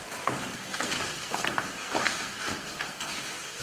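Footsteps of several children walking across a wooden stage floor: a scatter of irregular light knocks of shoes on the boards.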